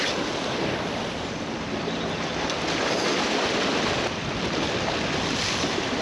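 Surf washing onto the beach, a steady noise with gentle swells, with wind buffeting the microphone.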